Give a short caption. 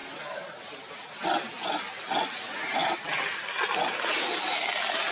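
Long-tailed macaques give a series of short grunts in a tree.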